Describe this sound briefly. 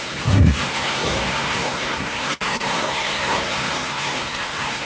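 Kitchen tap running steadily into a stainless-steel sink as a bunch of celery is rinsed, with a few brief knocks and thumps.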